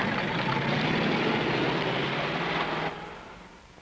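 A 1950s car's engine running as the car pulls away, a steady low hum under road noise. It drops off sharply about three seconds in and fades out.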